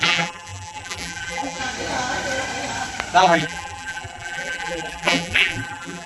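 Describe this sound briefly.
Sharp clicks of carom billiard balls as a shot is played.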